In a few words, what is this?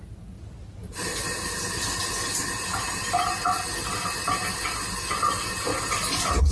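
water tap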